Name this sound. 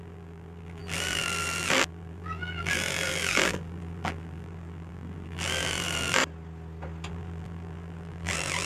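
drill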